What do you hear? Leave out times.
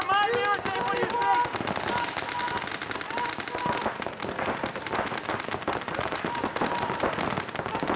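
Paintball markers firing in rapid strings of sharp pops.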